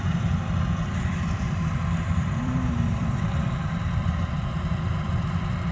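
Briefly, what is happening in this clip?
Kubota combine rice harvester's diesel engine running steadily as the machine cuts rice.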